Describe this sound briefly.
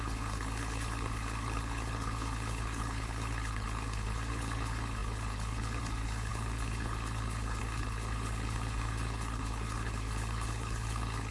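Porsche GT4's 3.8-litre flat-six, fitted with a full Akrapovic exhaust from the headers back, heard close at the twin tailpipes.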